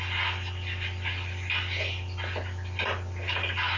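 Steady low electrical hum under faint, indistinct television sound, with one sharp click about three seconds in.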